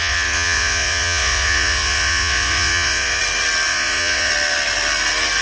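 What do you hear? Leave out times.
Cordless angle grinder running at full speed with a cut-off disc, cutting into a steel plate: a steady high whine whose pitch wavers slightly as the disc bites.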